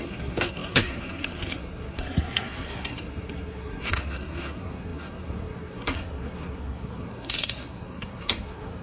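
A wrench and socket being picked up and handled, giving scattered sharp metallic clicks and clinks, with a quick run of clicks about three-quarters of the way through.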